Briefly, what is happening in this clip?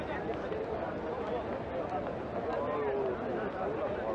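Crowd hubbub: many people talking at once around the microphone, a steady babble with no single voice clear.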